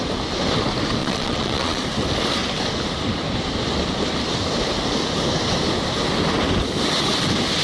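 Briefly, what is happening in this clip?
Turbulent water rushing and churning past a concrete wall, a steady loud roar.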